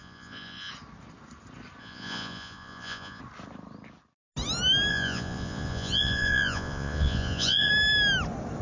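Kitten meowing three times, high-pitched calls that each rise and then fall, the third held longest.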